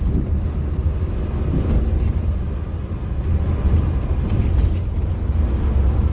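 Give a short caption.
Steady engine drone and road rumble heard from inside a moving intercity coach, heavy in the low end.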